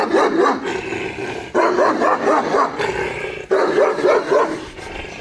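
A dog barking loudly in three runs of rapid barks, each run lasting a second or two, with short pauses between them.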